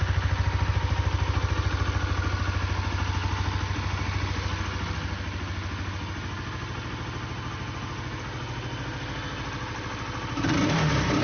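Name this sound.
motorcycle engine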